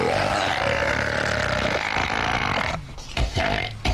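A long, drawn-out human burp lasting about three seconds, starting with a falling pitch. A few short low thumps follow near the end.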